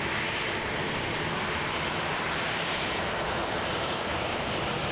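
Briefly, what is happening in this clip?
Airliner engines running loud and steady, heard close by.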